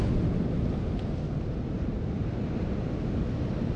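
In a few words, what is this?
surf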